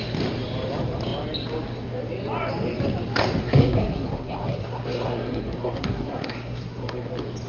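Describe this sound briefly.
Inline hockey play in an echoing rink hall.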